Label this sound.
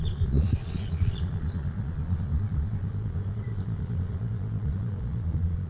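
engine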